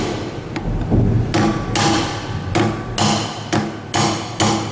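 Hammer blows on a steel drift rod, driving the cross and bearing cap of a drive-shaft universal joint out of its yoke from the inside: about ten sharp metallic strikes, roughly two a second, some with a brief ring.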